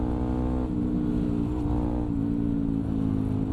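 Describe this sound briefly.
Yamaha WR155R's single-cylinder four-stroke engine running under way. Its pitch climbs as the throttle opens and drops back, several times over.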